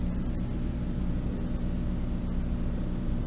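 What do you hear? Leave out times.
Domestic cat purring close to the microphone as it nuzzles a person's face: a steady, even low rumble.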